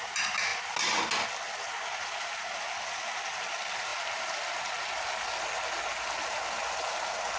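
A few metallic clicks and clanks from the aluminium pressure cooker's lid being handled, about half a second in, then a steady sizzle from the spiced chicken cooking in the open cooker on the flame.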